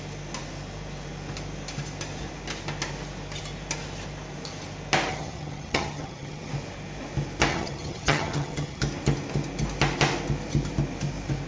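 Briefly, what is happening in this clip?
Two metal ice-cream scrapers chopping and scraping on a stainless-steel rolled-ice-cream cold plate as chocolate wafer bar is chopped into the freezing cream base.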